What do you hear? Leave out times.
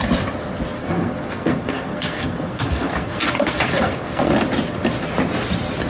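Cardboard box being opened and handled: faint, irregular scraping and rustling of cardboard flaps and packaging, broken by a few sharper light taps.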